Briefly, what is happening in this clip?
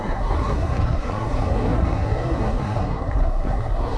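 Motorcycle running as it is ridden along a road: a loud, steady low rumble.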